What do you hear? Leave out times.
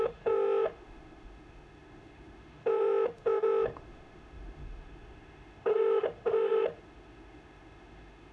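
Ringback tone of an outgoing mobile phone call heard over the phone's speaker.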